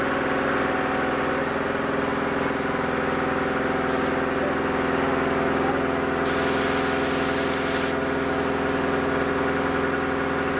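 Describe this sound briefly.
Engine of a rope-hoist building-material lifting machine running steadily under load while it hauls a bundle of steel pipes up the building face.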